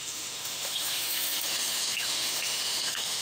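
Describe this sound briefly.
Beef burger patties frying in a skillet: a faint sizzle with a steady scatter of small crackles from the fat.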